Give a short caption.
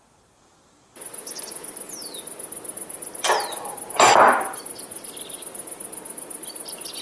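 Steady, high-pitched insect chirring with a few bird chirps over it. A metal spoon clinks against a jar or a glass jug as ingredients are spooned in.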